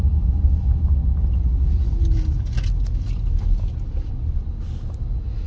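Low, steady rumble of a car's engine and tyres heard from inside the cabin as it drives slowly, with a few faint clicks about halfway through.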